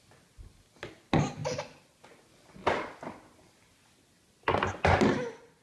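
Knocks and thuds of things banged on a wooden table and plastic high-chair trays: a few light knocks, then three heavier bangs, the loudest near the end.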